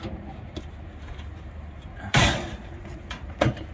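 The exterior access door of a Scamp camper's water heater compartment being unlatched and opened: a few light clicks, then one loud clack a little past halfway.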